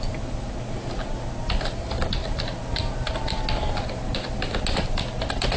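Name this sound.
computer keyboard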